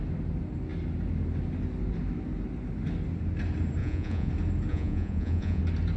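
Steady low mechanical rumble and hum, with faint scattered ticks over it.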